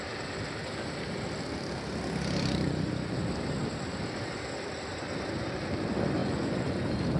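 Small motorcycles running at road speed: a steady low engine drone mixed with wind rushing over the microphone, swelling and easing slowly.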